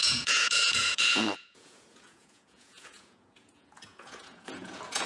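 A rapid run of clicks over a steady high ringing for about a second and a half, then faint ticks, then a clatter of metal engine parts near the end as the aluminium cylinder head is handled on the bench.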